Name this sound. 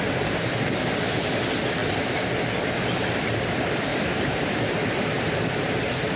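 stream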